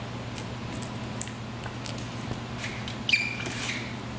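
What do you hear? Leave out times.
Thick 5 mil vinyl wrap film crackling and rubbing in scattered short bursts as it is stretched and pressed down by hand onto a car hood.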